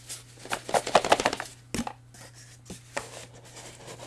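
Cardboard scraping and rattling as a sealed box of cards is worked out of a snug cardboard case box. A quick run of rapid scrapes comes about a half to one and a half seconds in, then a single knock, then a few light taps.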